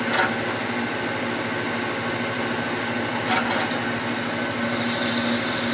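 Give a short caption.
Wood lathe running steadily while a long boring auger is fed through its hollow tailstock into a spinning fir handle, the cutting heard as a hiss in two spells.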